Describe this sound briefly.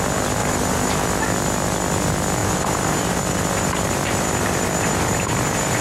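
Tennis ball struck back and forth in a rally on a grass court.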